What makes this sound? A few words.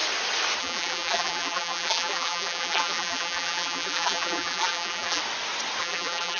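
eating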